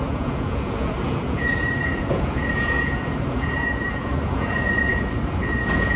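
Metro train door-closing warning: a high beep repeated about once a second, six times, starting about one and a half seconds in, over the steady low hum of the standing train. A few sharp clicks.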